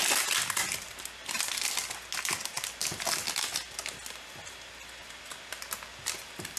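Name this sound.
foil wrapper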